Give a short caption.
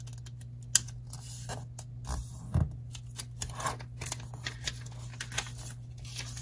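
Square origami paper being folded and its creases pressed flat with the fingers: irregular rustling, sliding and scraping of paper, with a low steady hum underneath.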